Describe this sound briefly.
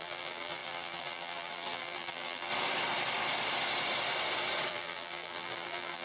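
Small benchtop grinding machine running steadily: a constant motor whir with a steady hum, while small plastic curling-shoe slider pieces are shaped against its wheel.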